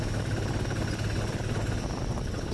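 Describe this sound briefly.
Steady road and wind noise with a low hum, heard from inside an open rickshaw moving along a town street.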